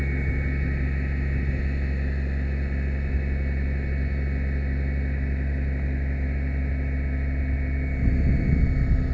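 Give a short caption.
Ladder truck's engine running steadily at a raised speed to power the aerial ladder's hydraulics as the ladder is raised.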